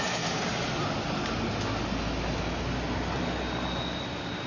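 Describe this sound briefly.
Road vehicles passing close by.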